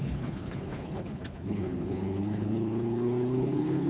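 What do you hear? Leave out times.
Rally car engine heard from inside the cabin, driven hard through the gears on a gravel track: the engine note climbs steadily in each gear and drops sharply at each shift, several times over. Gravel and bumps knock and rattle under the car throughout.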